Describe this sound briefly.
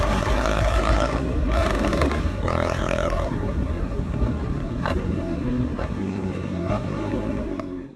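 Motorcycle engine running through a Dore aftermarket exhaust (current model) at low speed while the bike is ridden.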